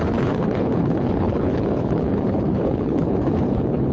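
Steady rushing wind and road noise of a moving car, heavy in the low range, with wind buffeting the microphone.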